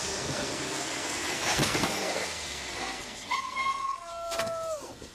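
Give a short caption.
A car engine revving up, heard from inside the cabin.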